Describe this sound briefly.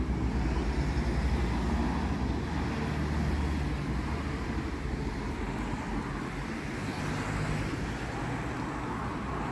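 Road traffic on a town street: cars and a truck driving past, the engine and tyre noise swelling and fading as each vehicle goes by.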